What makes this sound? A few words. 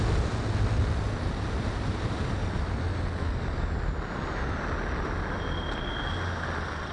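vehicle engine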